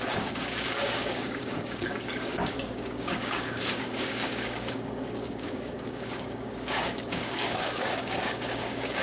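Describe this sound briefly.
Plastic bag crinkling and wet marinade squelching as a raw turkey is rubbed and massaged through the bag.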